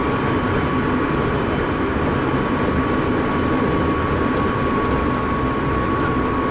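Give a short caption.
Running noise inside a Hokuso 7300-series electric train (Toyo GTO-VVVF) at high speed: a steady rumble of wheels on rail, with a high motor whine that rises slightly in pitch as the train speeds up.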